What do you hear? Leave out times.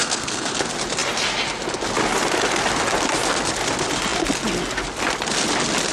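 Pigeons taking off in a flock, a dense, fast flutter of wing claps.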